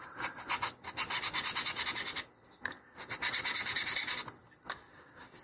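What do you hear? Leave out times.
220-grit sandpaper rubbed back and forth over a wooden rocket fin coated with sanding sealer, in about four runs of quick, even strokes with short pauses between. This is a light sanding to knock the high spots off the first coat of sealer while leaving the low spots filled.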